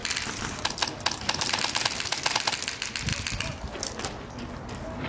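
Airsoft rifle firing in rapid full-auto bursts, a fast run of sharp clicks, easing off midway and picking up again near the end.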